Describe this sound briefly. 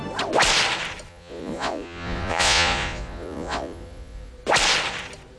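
Whip lashes flogging a man's bare back.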